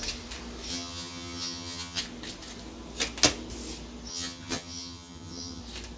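Tarot cards being drawn from the deck and laid on a table: a handful of light taps and slides, the sharpest a little before three and a half seconds in.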